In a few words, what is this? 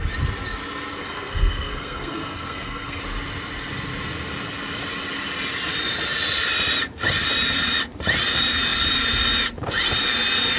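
electric hoist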